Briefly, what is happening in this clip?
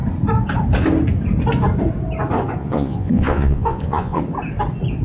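Aseel rooster clucking in short, irregular calls, mixed with scattered clicks and scuffs.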